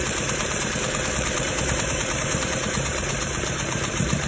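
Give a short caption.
Sewing machine running, stitching a seam through cotton quilt-block pieces.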